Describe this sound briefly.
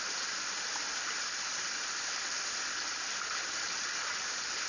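Shallow water flowing down over concrete steps, a steady trickling rush with a few small splashes.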